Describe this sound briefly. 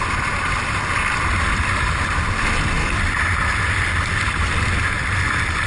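Water rushing and hissing past the hulls of a Stunt S9 catamaran under sail, over a low rumble of wind on the boat-mounted microphone.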